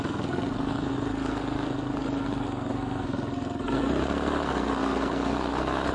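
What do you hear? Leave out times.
Single-cylinder four-stroke ATV engine running under the rider as it crosses a sandy trail, its note rising and falling with the throttle.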